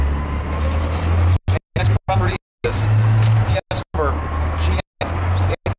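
Steady low rumble of a motor vehicle's engine running close by, with indistinct voices over it. The sound cuts out to silence for a moment several times.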